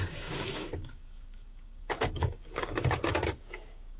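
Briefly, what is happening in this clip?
Duct tape being pulled off the roll and torn.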